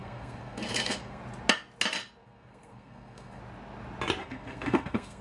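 Metal serving spoon knocking and scraping against a stainless steel pan while creamy sauce is served onto a plate of pasta: a few clinks about one and two seconds in and again around four to five seconds, over a steady low hum.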